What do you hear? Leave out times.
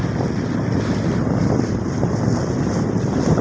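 Loud, steady wind buffeting the microphone on a boat moving across a lake, with water rushing along the hull.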